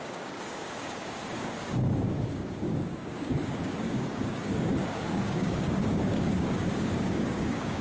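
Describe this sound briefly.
Steady heavy rain.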